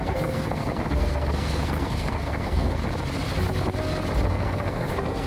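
Wind buffeting the microphone in uneven low gusts over the rush of water along the hull of a small powerboat under way. The boat's Mercury 135 Optimax two-stroke outboard is running underneath.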